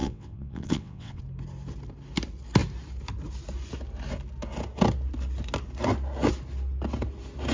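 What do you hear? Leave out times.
Hands opening packaging.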